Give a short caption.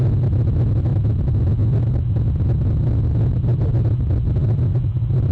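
A loud, steady low rumble that does not change.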